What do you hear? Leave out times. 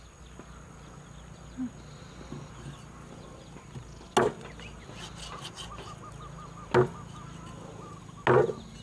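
Wooden pestle pounding curry-paste herbs (garlic, ginger, lemongrass) in a deep wooden mortar: a few single knocks.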